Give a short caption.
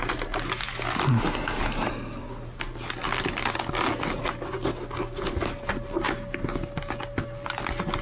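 Scratchy rustling and many small clicks of a motorcycle helmet's foam-and-fabric cheek pad and plastic shell being handled and pushed back into place.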